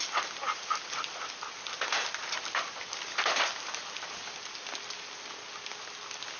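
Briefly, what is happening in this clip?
Rain pattering on the wet tarp of a backyard wrestling ring.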